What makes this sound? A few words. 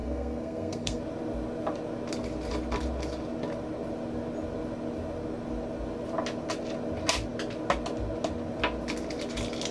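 dishes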